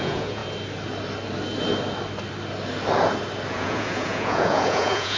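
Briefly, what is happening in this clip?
Vacuum cleaner running steadily with a thin high whine, its floor nozzle being pushed over a cat's fur.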